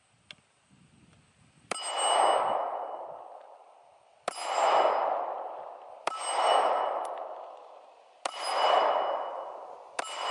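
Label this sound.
pistol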